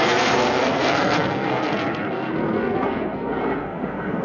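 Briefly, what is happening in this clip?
Jet noise from an EA-18G Growler's twin turbofan engines as it passes overhead and banks away.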